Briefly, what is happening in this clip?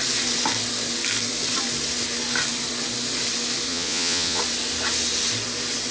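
Diced beef sizzling in oil in a nonstick frying pan, stirred and turned with a spatula that scrapes and taps against the pan now and then.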